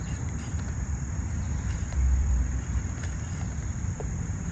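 Steady high-pitched chirring of insects, with a low rumble that swells briefly about two seconds in. A few faint ticks come from a hatchet blade scraping bark off a small log.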